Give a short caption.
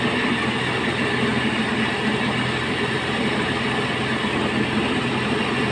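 Truck-mounted mobile rice mill running steadily, its engine-driven huller and polisher milling palay into rice: a loud, constant mechanical drone.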